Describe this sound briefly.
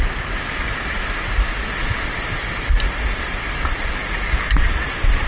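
Steady rush of a flowing river.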